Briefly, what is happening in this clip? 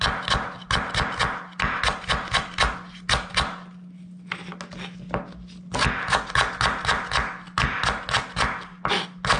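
Chef's knife chopping garlic, chili and lemongrass on a wooden cutting board. It starts with a few separate chops.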